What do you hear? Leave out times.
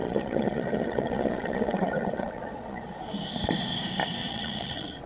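Scuba diver breathing underwater through an open-circuit regulator.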